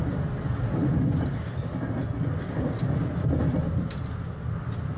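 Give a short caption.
Metro-North commuter train running along the track, heard from inside the front of the train.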